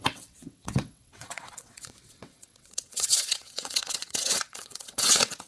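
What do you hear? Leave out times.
Foil trading card pack wrapper being torn open and crinkled.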